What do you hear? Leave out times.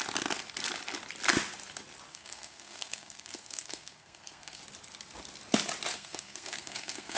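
Plastic courier mailer bag crinkling and crackling as hands tear it open and pull out a folded plastic tarpaulin. Irregular rustling throughout.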